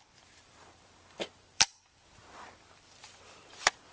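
Sharp isolated cracks over a faint background hiss: a lighter one about one and a half seconds in, then two strong ones about two seconds apart.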